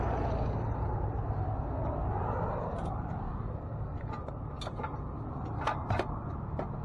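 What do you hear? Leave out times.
Tow truck's engine running steadily.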